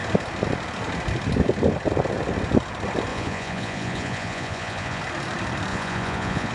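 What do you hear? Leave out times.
Fire department quint (aerial ladder truck) running its diesel engine: it runs at idle.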